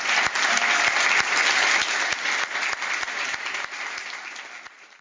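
Audience applauding, many hands clapping at once; it fades in the last second or so and cuts off just before the end.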